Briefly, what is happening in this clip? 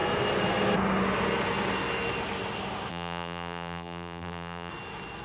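Mercedes-Benz GenH2 hydrogen fuel-cell truck driving past: tyre and drive noise with a steady whine.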